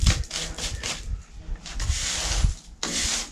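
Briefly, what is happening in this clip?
Hand brush sweeping and scraping grit and gravel across the perforated steel plates of a gold dredge's trommel into a dustpan, in repeated scratchy strokes with brief pauses.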